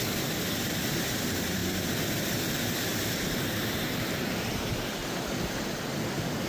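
Running creek water: a steady, unbroken rush.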